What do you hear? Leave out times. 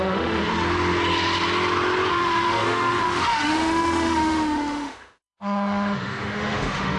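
Cars racing round a circuit, their engines revving up and down over a rumble, with tyres squealing.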